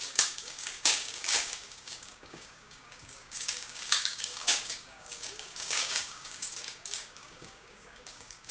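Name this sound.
card pack wrapper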